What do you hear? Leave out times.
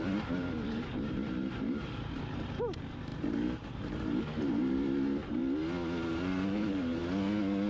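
2021 Husqvarna TX300i fuel-injected two-stroke engine being ridden, its pitch rising and falling again and again as the throttle is opened and closed.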